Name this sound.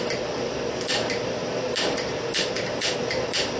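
hand tools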